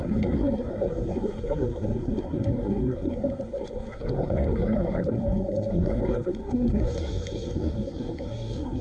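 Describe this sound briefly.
Underwater sound picked up by an action camera in a waterproof housing: a muffled, low, fluttering rumble of water against the housing, with scattered faint clicks and crackles.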